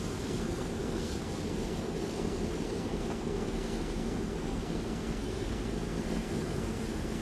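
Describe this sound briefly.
Steady rumble of a vehicle's engine and tyres running on a wet road, heard from inside the cab.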